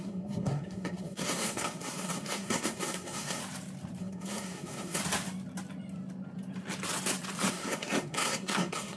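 Plastic grocery packaging rustling and crinkling, with scattered light knocks and taps as packets and tubs are picked up off a stone worktop and put away. A steady low hum runs underneath.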